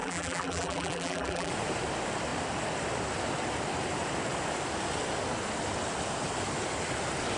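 Stream water rushing steadily over boulders in a small cascade close by.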